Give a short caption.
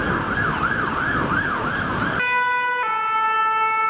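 Fire-engine sirens one after another.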